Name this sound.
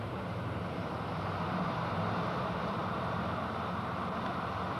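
bus engine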